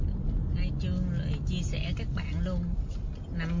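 Steady low road-and-engine rumble inside a moving car's cabin, with a voice talking over it.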